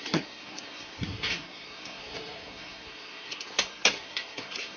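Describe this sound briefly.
A VHS cassette and its case being handled.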